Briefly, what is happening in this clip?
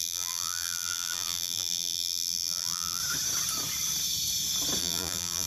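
Steady high-pitched chorus of night insects, crickets and the like, over a low steady rumble.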